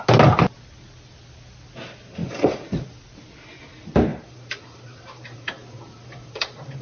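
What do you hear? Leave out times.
Scattered light clicks and knocks of parts being handled.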